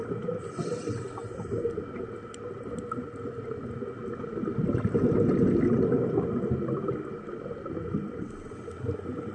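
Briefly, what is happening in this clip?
Scuba diver's regulator breathing underwater.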